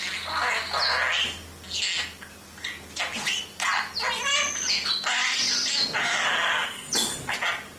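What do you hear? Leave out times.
Budgerigar chattering and warbling: quick runs of squawks, clicks and clear high whistles in several bursts, with short pauses between them.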